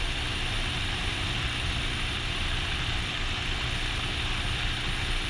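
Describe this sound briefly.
Motorcycle engine running at a steady cruise, its pitch holding nearly constant, under a loud, even rush of noise.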